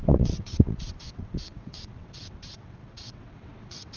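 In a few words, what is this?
spray can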